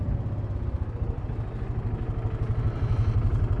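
Kawasaki Mule utility vehicle's engine running as it drives down a rough dirt trail, a fast low throb that grows a little louder near the end.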